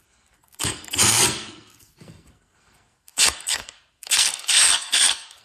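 Cordless drill-driver run in several short bursts, backing out large Allen plugs from a BMW servo ABS pump's housing.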